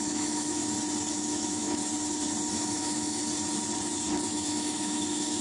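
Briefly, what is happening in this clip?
Laser cutting machine running while it engraves lettering into leather: a steady machine hum with several constant tones and an even hiss.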